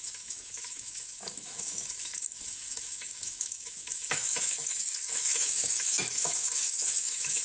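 A piece of pork fat frying in hot vegetable oil in a large pot, a steady sizzle as it renders its fat, with scattered small clicks. The sizzle grows louder about four seconds in.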